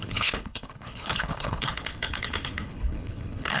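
Two metal Beyblade spinning tops clashing and scraping against each other in a plastic stadium: a sharp clack about half a second in, then a run of quick rattling clicks through the middle, and a short rush of noise near the end.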